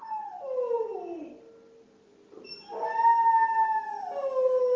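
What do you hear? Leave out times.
Dog left alone howling, the distress of separation anxiety.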